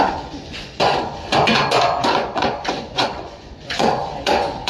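Irregular sharp metal knocks and clanks, a dozen or so strikes, from work on steel wall formwork panels.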